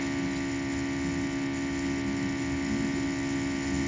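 Steady electrical hum with a faint hiss underneath: the recording's own background noise, with nothing else happening.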